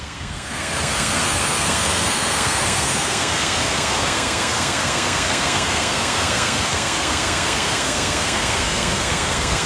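Steady rush of water, coming in about a second in and then holding even.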